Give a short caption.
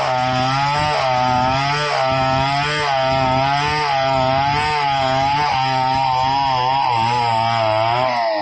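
Stihl 070 two-stroke chainsaw running at high revs while rip-cutting a log lengthwise, the engine note wavering up and down in a steady rhythm as the chain works through the wood.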